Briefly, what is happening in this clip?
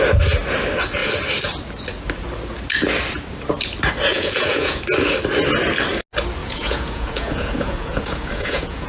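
Close-miked eating sounds: braised meat torn off the bone by hand, with wet chewing, lip-smacking and slurping in irregular bursts.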